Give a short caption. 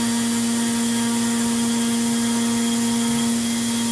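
CNC vertical milling machine's spindle and end mill cutting a large, flat, thin metal plate: a steady low tone with a constant high hiss over it.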